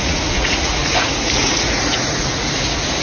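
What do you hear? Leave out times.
Steady rush of water spraying from a hose onto outdoor floor tiles, with a few brief knocks along the way.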